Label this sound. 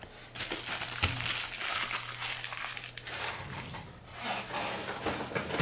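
pack wrapper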